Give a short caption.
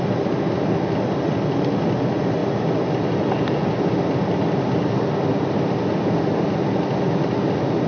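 Steady low hum of road traffic and an idling car engine, heard from inside a car.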